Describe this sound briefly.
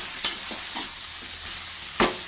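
Sliced radish sizzling as it sautés in oil in a pan, stirred with a spoon.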